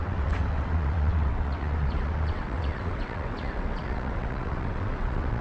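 Creekside ambience: a steady rushing hiss with a low rumble that fades out about two seconds in, and a run of short, falling bird chirps.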